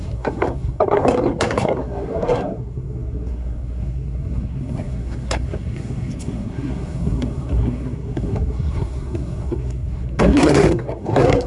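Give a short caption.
A vehicle engine running steadily.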